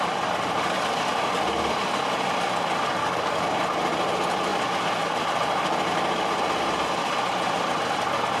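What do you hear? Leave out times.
Subaru 360's air-cooled two-stroke twin-cylinder engine running steadily while the car stands still.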